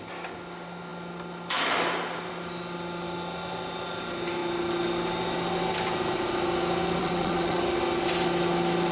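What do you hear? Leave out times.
Okuma Robusturn LFS15-2SP CNC lathe running.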